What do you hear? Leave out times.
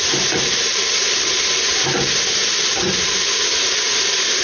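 A pot of sofrito (onion, bell peppers and carrots in oil) frying with a steady sizzle, with clams and mussels in their shells just added, and scattered short knocks and scrapes as the mix is stirred with a spoon.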